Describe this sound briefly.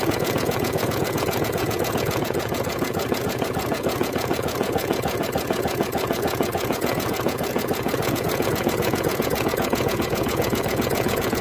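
Embroidery machine stitching out a design: a fast, steady, even run of needle strokes.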